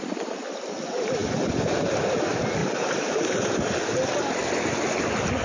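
Shallow wave wash running up over the sand around the feet and draining back, a steady rushing hiss that swells a little after about a second and a half. Faint voices in the background.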